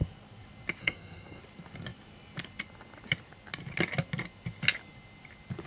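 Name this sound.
clicks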